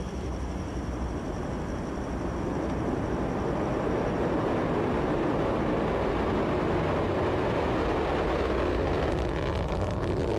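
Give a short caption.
Delta II 7925 rocket climbing away just after liftoff: the continuous noise of its main engine and strap-on solid rocket boosters.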